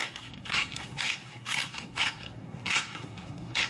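Hand-twisted pepper grinder grinding black pepper: a series of short, crunchy rasps, one with each twist, roughly two a second.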